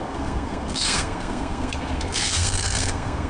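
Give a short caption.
Cardboard boxes and packing being handled.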